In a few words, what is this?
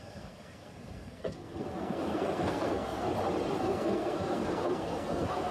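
steam train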